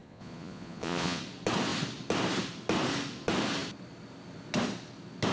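Heavy hammer blows on a steel bearing driver, seating a bearing race in a rear differential case. Seven sharp metallic strikes, about one every 0.6 s, each ringing briefly, with a short pause after the fifth.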